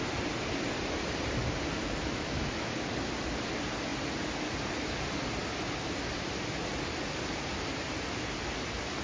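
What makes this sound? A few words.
noise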